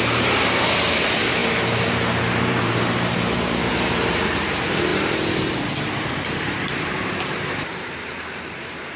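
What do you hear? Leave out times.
Road traffic passing close by.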